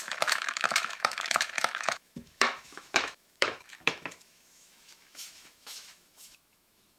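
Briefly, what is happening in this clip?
Kitchen handling noises.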